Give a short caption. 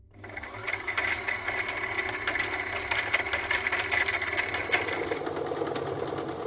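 Brother XL-4010 electric sewing machine running.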